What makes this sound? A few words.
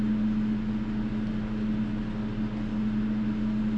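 machine hum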